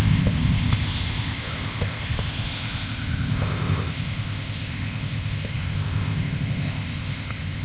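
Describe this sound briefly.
A steady, low mechanical hum like an engine running at idle, with a few faint clicks.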